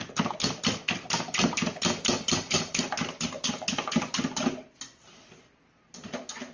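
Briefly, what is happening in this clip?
Wire whisk beating eggs and oil in a stainless steel mixing bowl: a rapid, steady clatter of the wires against the metal, broken by a few short pauses.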